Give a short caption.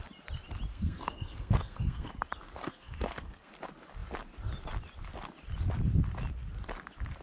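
Footsteps of a person walking on a gravel and dirt track, an uneven run of low thuds.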